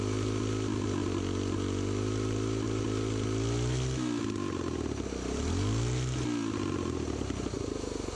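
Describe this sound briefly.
Single-cylinder Tillotson 212cc four-stroke engine with its governor removed, running while its Tillotson TCT carburetor is being tuned. Its speed creeps slowly upward.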